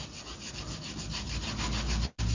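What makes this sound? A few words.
paintbrush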